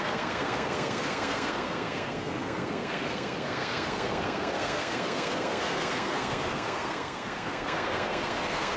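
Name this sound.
ocean waves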